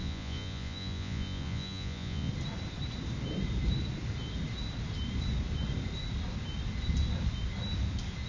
Crickets Rain and Thunder
Field recording of rain crickets and some thunder in the country